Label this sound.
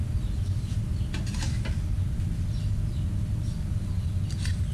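spoon and plate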